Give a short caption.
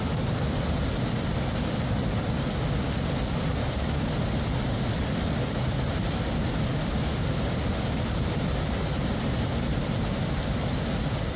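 A shallow stream rushing and splashing over small rock cascades.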